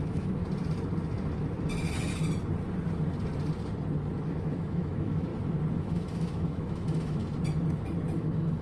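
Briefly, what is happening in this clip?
Inside a PAZ-320402-05 bus: its diesel engine running steadily under way, with road noise.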